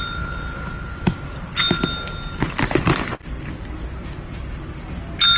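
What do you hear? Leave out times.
A green service-desk call bell struck by a kitten's paw pressing its plunger.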